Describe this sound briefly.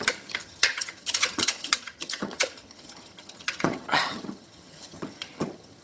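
Hand tools clinking, clicking and scraping on metal while a wrench works around the carburetor of a Saab V4 engine, in irregular bursts of sharp clicks with quieter gaps.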